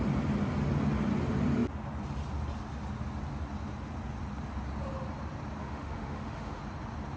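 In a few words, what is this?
garbage truck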